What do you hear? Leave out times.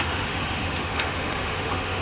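Hands handling dough in a steel bowl.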